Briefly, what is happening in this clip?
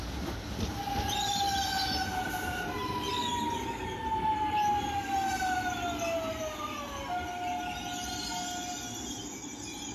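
Electric commuter trains on the rails: a steady rumble of wheels on track as a train runs off.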